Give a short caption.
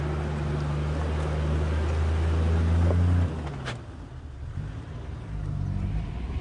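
Four-wheel-drive vehicle's engine pulling steadily under load as it crawls over big rocks in low range, its note rising slightly.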